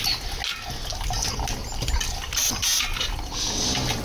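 Hands handling a bicycle tyre on its wheel rim, rubber rubbing and brushing under the fingers, with a few short scrapes, two of them close together about three seconds in.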